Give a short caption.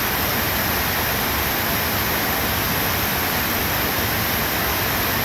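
Rocky creek rushing over rapids below a waterfall: a steady, unbroken wash of white water.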